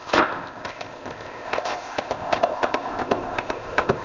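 Skateboard on concrete: a sharp clack of the board hitting the ground about a third of a second in, then the wheels rolling over the concrete with scattered small clicks.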